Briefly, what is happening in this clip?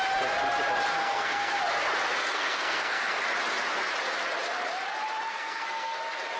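A room of mission-control staff clapping and cheering, breaking out suddenly and keeping up, with a couple of long cheering shouts over the clapping.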